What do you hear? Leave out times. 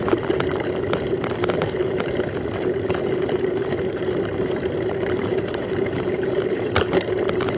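Wind rushing over a bike-mounted action camera, heard as a steady noise with a constant hum, while the mountain bike rattles and knocks with many small clicks over a rough grass track.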